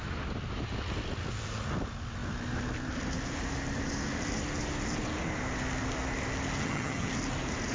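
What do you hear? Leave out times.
KTM Duke 390's single-cylinder engine pulling at speed under heavy wind rush on the camera microphone.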